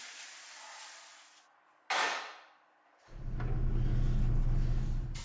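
Kitchen tap running water into a container, then a single sharp clang of kitchenware about two seconds in. A steady low rumble follows near the end.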